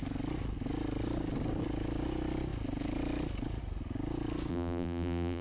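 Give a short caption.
Husqvarna FE 450 enduro motorcycle's single-cylinder four-stroke engine running under way, heard from a camera mounted on the bike; the engine note drops and picks up again several times as the throttle is eased and opened.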